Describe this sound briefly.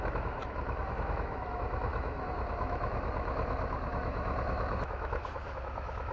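T-25 Vladimirets tractor's two-cylinder air-cooled diesel engine running steadily under load while ploughing.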